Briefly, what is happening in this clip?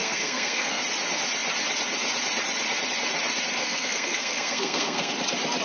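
Large sawmill band saw running and cutting through a timber slab as it is fed into the blade.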